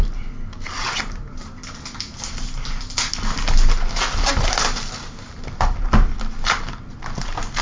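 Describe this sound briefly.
Foil wrappers of Upper Deck hockey card packs being torn open and crumpled by hand, with cards sliding and shuffling. The crackling and tearing come in irregular spurts throughout.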